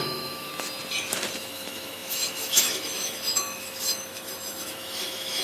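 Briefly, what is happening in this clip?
Steel flue damper plate being turned by hand on its threaded rod over a smoker's stack pipe.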